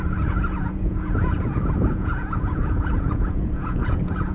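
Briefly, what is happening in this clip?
Shimano Aernos XT 5000PG spinning reel being cranked as the line is reeled in, under heavy wind rumble on the microphone, with a steady low hum that comes and goes.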